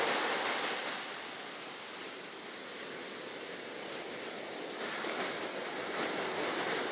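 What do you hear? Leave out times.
Sea surf washing onto a sandy beach.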